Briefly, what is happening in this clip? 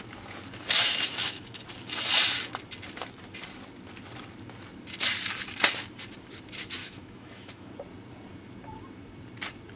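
Plastic bags of LEGO parts crinkling and being torn open, with loose LEGO pieces rattling as they are poured into plastic trays, in several irregular bursts.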